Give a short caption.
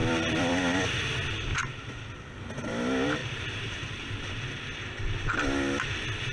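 KTM 300 two-stroke dirt bike engine revving up and down as the rider works the throttle on a trail. Sharp knocks and clatter are scattered through it.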